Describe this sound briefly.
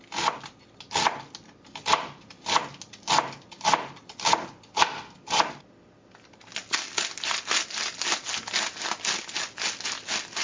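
A kitchen knife chops a wedge of cabbage on a plastic cutting board.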